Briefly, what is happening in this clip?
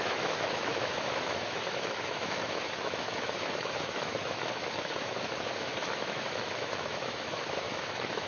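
Heavy rain falling steadily on a shelter roofed with grass and leaves, a dense even hiss with scattered drops ticking close by.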